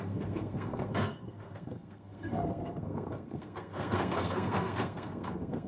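Cat 318CL hydraulic excavator running while its bucket digs in a trench, with the diesel engine's steady hum under scraping and knocking of soil and stones. A short squeal sounds about two seconds in.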